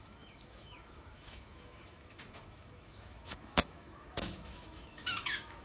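Budgerigars chirping sparsely, with a quick run of chirps about five seconds in. A sharp click a little under four seconds in and a short rustle just after stand out above the chirps.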